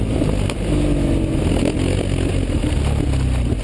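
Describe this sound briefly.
BMW R 1150 GS flat-twin boxer engine running through an FF Fresco aftermarket exhaust, pulling up a loose gravel track. Its note rises and falls a few times as the throttle is worked, with gravel crunching and clattering under the tyres.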